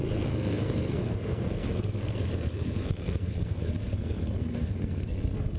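Quad bike (ATV) engine running steadily at low speed, heard loud and close from the machine the camera rides on.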